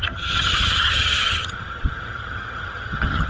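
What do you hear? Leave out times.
Scuba diver breathing through a regulator, recorded underwater.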